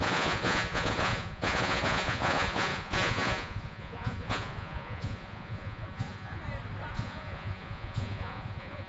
Changqing Park, Taipei City - Festivals
Traditional Festivals, The sound of firecrackers, Traffic Sound
Please turn up the volume a little. Binaural recordings, Sony PCM D100+ Soundman OKM II